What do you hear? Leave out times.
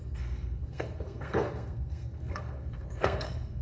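Irregular metal clinks and knocks of hand tools and parts being handled during work on a car's front wheel hub, over a steady low hum.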